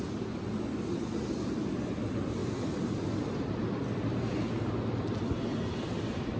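Hanshin Railway 'Jet Car' commuter train pulling into a station platform and running slowly past close by, a steady low noise of motors and wheels on the rails.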